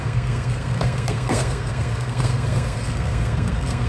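Steady patter of heavy rain over a low steady hum, with a few light clicks near the start and about a second and one and a half seconds in.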